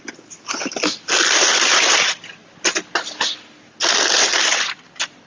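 Crumpled brown kraft packing paper being pulled out of a cardboard box, rustling and crinkling. There are two longer rustles, about a second in and about four seconds in, with short crackles between them.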